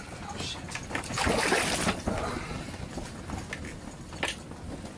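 Hand scooping slush and ice chips out of an ice-fishing hole, wet splashing and scraping loudest in a burst of about a second starting a second in. A short sharp click comes near the end.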